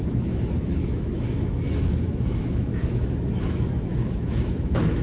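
Steady low mechanical hum in a steel-walled room, with a sharp thud from the man doing burpees about five seconds in.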